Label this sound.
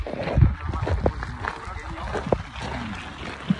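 footsteps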